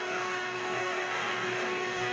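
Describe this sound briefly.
A Ridgid WD1450 wet/dry shop vacuum runs steadily with a constant whine while its floor nozzle sucks over carpet.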